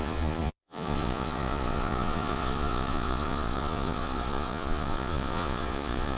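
Engine of a Mercedes-Benz Sprinter fire-rescue van running steadily as the van moves slowly. There is a short gap about half a second in.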